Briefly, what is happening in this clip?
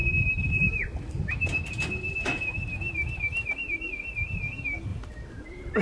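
Long, high whistle notes held steady, three in a row.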